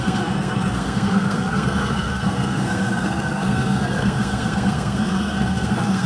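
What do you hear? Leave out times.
Long-wand propane torch burning steadily as its flame is played onto charcoal briquettes in a smoker firebox to light them.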